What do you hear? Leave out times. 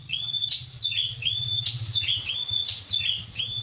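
Prenjak wulung, a prinia, calling over and over.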